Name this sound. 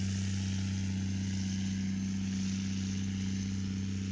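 tractor engine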